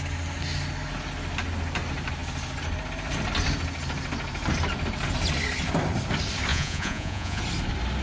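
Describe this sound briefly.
Garbage truck's diesel engine running.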